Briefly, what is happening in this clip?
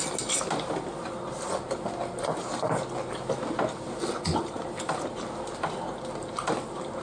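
Forks clinking and scraping on a metal baking tray of nachos, with loose clicks and crunches as the toppings and tortilla chips are picked up and chewed.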